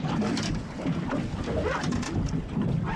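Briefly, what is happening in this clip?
Water slapping against a small aluminium boat's hull, with wind on the microphone and a few short, sharp splashes or knocks.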